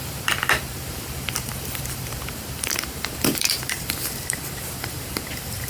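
A few light clicks and taps of small hard objects being handled: gold-painted eggs and a lipstick knocking together in the hand. The sharpest clicks come in a quick cluster about three seconds in.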